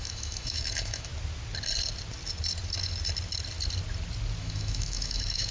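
Water heard through an underwater camera: a low steady rumble with faint crackling and clicking in patches, loudest about half a second in and again about one and a half seconds in.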